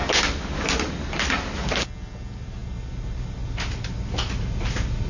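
Footsteps on a hard floor, about two a second, pausing briefly midway, over a steady low room hum.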